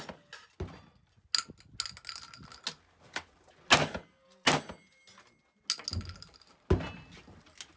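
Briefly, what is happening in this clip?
A cowboy action shooting string of about fifteen gunshots at an uneven pace. The early shots are from a side-by-side double-barrel shotgun, with pauses while it is broken open and reloaded.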